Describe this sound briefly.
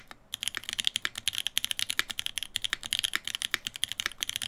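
Steady touch-typing on an AL.BOK mechanical keyboard with lubed Mauve linear switches, an aluminium full plate and GMK keycaps: a dense stream of keystroke clacks.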